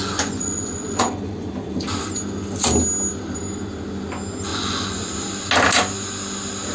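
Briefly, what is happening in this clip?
A few separate sharp clicks from a gas hob as its burner is turned on and lit.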